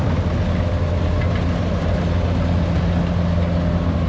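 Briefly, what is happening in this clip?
Kubota rice combine harvester's diesel engine running at a steady speed while the machine cuts rice, a constant low hum.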